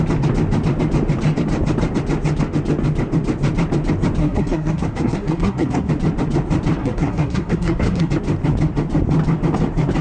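Steam tank locomotive working hard at the head of the train, heard from the leading coach: a fast, even exhaust beat of several chuffs a second over the steady rumble of the coach wheels on the rails.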